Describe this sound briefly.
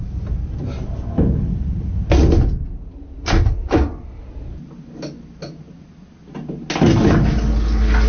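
Portable dishwasher heard from inside its tub.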